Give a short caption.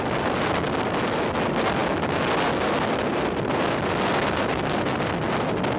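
Strong storm wind buffeting the microphone: a loud, steady, gusting rush.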